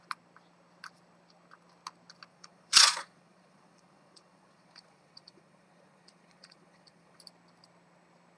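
Silver hunter-case pocket watch's hinged front cover snapping shut about three seconds in, one sharp metallic snap. Lighter clicks and taps come from handling the metal case before and after it.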